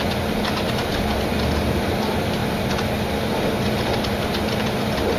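Computer keyboard being typed on, scattered light key clicks, over a steady mechanical room hum.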